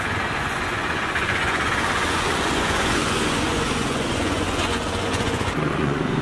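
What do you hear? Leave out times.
Steady road traffic noise, with the engines of passing motor vehicles running.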